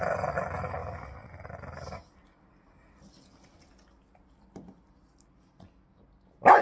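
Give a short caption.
English bulldogs growling during a tug-of-war over a chew toy.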